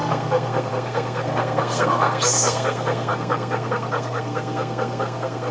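A dog panting steadily, with a brief hiss about two seconds in.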